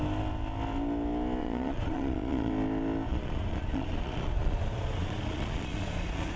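A 135 cc motorcycle engine heard from the rider's seat, accelerating. Its pitch climbs, drops about one and a half seconds in, climbs again, then settles into steadier running with wind noise over the microphone.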